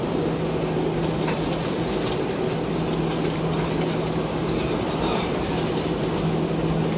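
Airliner cabin noise while taxiing: the jet engines and airflow make a steady drone with a constant low hum underneath, heard from inside the cabin.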